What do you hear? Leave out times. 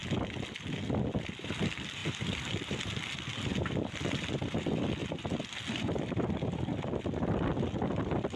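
Hailstorm: hail and heavy rain pelting down in a dense, unbroken patter of small impacts, with wind buffeting the microphone.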